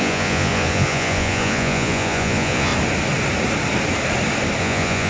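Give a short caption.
River water rushing steadily over a low weir.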